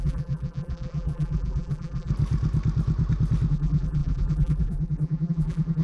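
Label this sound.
motorcycle engine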